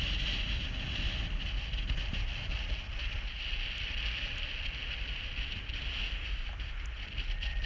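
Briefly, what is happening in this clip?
Wind buffeting the camera's microphone: a gusty low rumble with a steady hiss over it. There is one sharp click late on.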